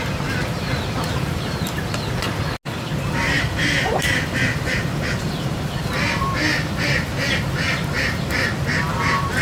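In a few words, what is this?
duck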